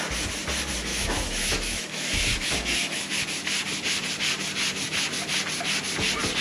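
Sandpaper being worked over body filler on a car body panel, in quick, regular scraping strokes, several a second, to smooth the filled spots before paint.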